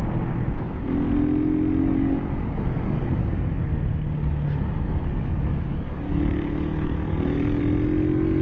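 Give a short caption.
Motorcycle engine pulling through the gears.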